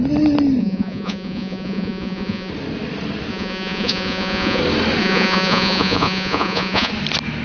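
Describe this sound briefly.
Eating instant noodles with chopsticks.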